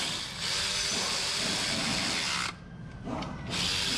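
Quarter-inch cordless electric ratchet running bolts down on an engine bracket in bursts: a short run ending just under half a second in, a longer run of about two seconds, a brief pause, then another run starting near the end.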